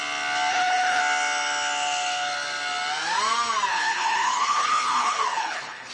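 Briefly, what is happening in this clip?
Ultra-micro RC plane's small electric motor and propeller whining at high throttle, the pitch shifting as the throttle is worked.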